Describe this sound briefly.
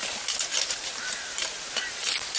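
Dry leaf litter and twigs crackling in sharp, irregular clicks as someone moves and works on the forest floor, with a few faint short bird chirps.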